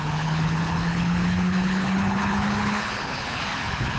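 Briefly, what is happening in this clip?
Mazda RX-7 FC's naturally aspirated 13B twin-rotor Wankel engine accelerating hard.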